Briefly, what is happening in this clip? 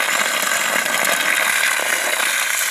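Water gushing from an irrigation pipe and hose as its valve is opened.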